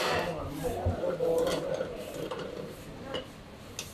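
A sharp metallic clatter, then a few lighter metal clinks, as metal tools and parts are handled, with faint voices in the background.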